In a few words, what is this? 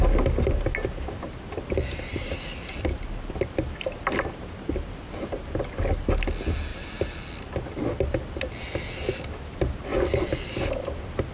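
water lapping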